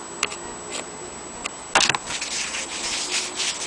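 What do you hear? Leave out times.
Handling noise of denim fabric being moved and turned by hand: scattered light clicks and rubbing.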